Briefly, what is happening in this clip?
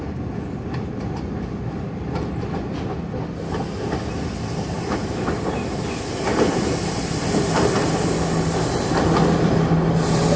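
A diesel multiple-unit train comes in on the adjacent track and passes close by, its engine running and its wheels clacking over the rail joints.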